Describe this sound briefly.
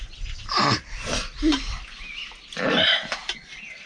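Chickens clucking and birds chirping, with a few sharp knocks scattered through.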